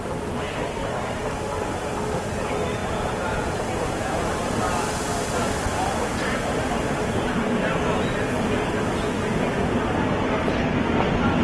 Brussels, Central Station, electric buzz
Electric buzz coming from the neon lights.
City of Brussels, Belgium, 17 August 2008